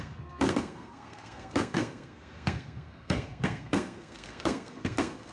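Aerial firework shells bursting overhead: a dozen or so sharp bangs at uneven spacing, some coming in quick pairs.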